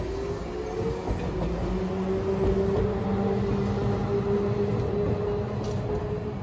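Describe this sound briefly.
Hiroshima Electric Railway articulated low-floor tram accelerating away.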